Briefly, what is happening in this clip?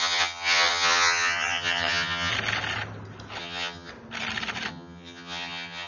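Radio-controlled car with screw-studded tyres and a plastic plow, rattling and scraping over icy snow as it drives.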